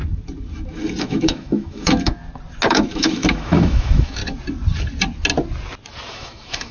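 Handling noise in an aluminum boat: irregular sharp knocks and clicks with rubbing and rustling of a jacket, as a caught crappie is handled on a cord.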